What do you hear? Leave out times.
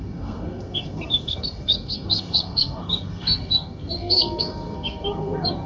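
Newly hatched Aseel chicks peeping.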